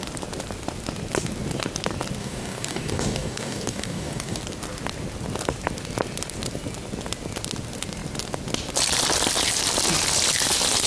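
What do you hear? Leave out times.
Wood campfire crackling with irregular sharp pops.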